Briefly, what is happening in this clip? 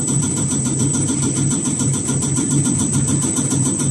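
Common rail injector test bench running an injector test: its motor and high-pressure pump run steadily under a rapid, even ticking from the injector being fired, with a steady high-pitched whine over it.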